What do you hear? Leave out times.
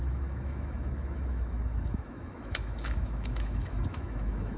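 Metal alligator clips on test leads clicking and clacking as they are handled, a few sharp clicks scattered through, over a steady low rumble.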